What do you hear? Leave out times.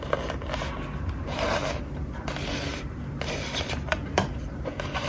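Small plastic figure on a round plastic base, turned and shifted on a tabletop by hand: repeated soft scrapes and rubs with small clicks.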